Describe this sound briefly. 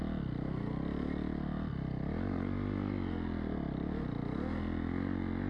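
Timbersled snowbike's motorcycle engine running under load and revving up and down, its pitch rising and falling over and over as the rider works through the powder.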